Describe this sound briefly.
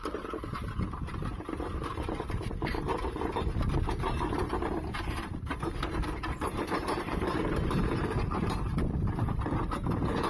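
Ox-drawn bullock cart moving along a dirt farm track: hooves clopping and the cart rattling and knocking continuously.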